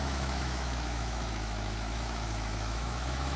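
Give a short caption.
Mahindra Arjun 555 DI tractor's four-cylinder diesel engine labouring in deep mud, its revs rising and falling as the wheels churn. The sound drops out briefly a few times.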